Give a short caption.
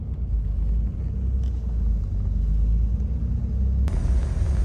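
Steady low rumble of a coach bus's engine and tyres on a wet road, heard from inside the cabin.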